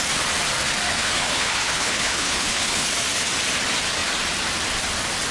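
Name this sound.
rain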